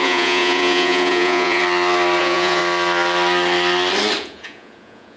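BTB powered cold-knife glass-removal tool running with a long-tip blade, cutting the urethane adhesive bead around bonded glass. It gives a steady whine that stops about four seconds in.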